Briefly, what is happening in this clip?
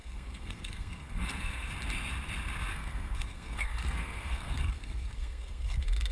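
Wind buffeting the microphone at a sailboat's masthead: an uneven low rumble that swells and eases, with a few light clicks scattered through it.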